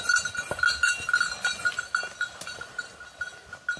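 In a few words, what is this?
dog bell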